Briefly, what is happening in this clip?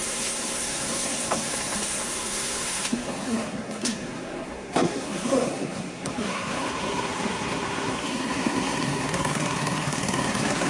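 Automatic patch-pocket sewing machine with a Brother 7300 sewing head working through a cycle.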